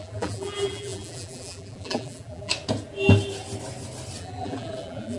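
Rolling pin working puri dough on a round wooden board: faint rubbing with a few light knocks, the loudest about three and a half seconds in.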